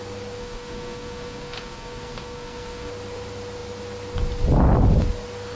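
Steady electrical hum with a constant tone in the recording, with two faint clicks about one and a half seconds in. Near the end comes a brief wordless voice sound, under a second long.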